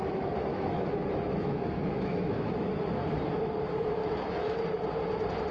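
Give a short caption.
Japanese level-crossing warning bell ringing in even, repeating pulses while a train runs past. The train's running sound rises slowly in pitch.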